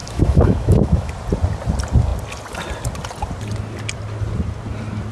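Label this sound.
handling noise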